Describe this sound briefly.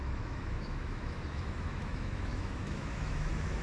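Outdoor street ambience: a steady low rumble with a hiss over it, and faint high bird chirps here and there.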